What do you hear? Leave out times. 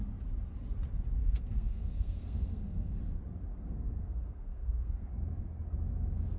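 Car driving in city traffic, heard from inside.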